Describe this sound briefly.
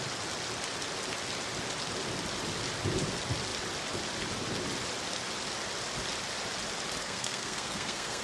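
Steady rain falling, an even hiss of many drops.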